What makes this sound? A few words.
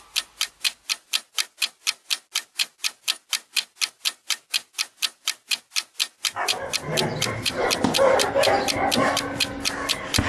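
dogs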